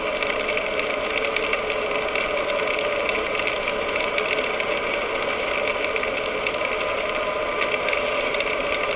벌집_bee hive...bees hiving in a log under a cliff-face on public land...of about 7 hives there is activity in only 1...there are also many other empty hives along this valley...contact mics hear a pulse inside the structure...condenser mics hear the avian activity in the valley as well as the noise from the nearby road and how it affects the hive...in a news article published this same week it is reported that 'Korean Beekeeping on the brink of collapse as 10 billion honeybees disappear'.